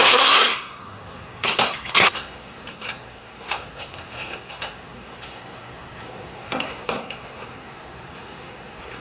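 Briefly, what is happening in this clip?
Cordless power wrench spinning loose the 14 mm nuts on a motorcycle's rear sprocket in a few short runs.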